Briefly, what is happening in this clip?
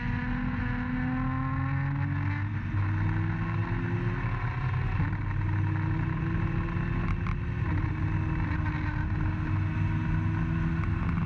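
Onboard sound of an open-wheel race car's engine running hard at racing speed.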